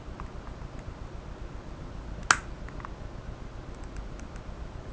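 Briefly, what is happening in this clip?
LG G2's plastic back cover snapping and clicking as a plastic pry tool runs along its edge.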